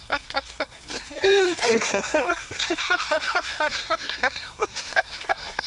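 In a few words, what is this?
dog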